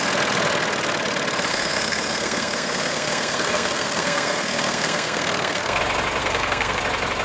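AEC B-type bus's four-cylinder petrol engine running steadily on test after restoration, its first run in decades. The sound cuts off suddenly near the end.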